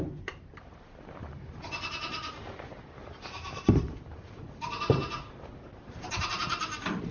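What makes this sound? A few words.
goat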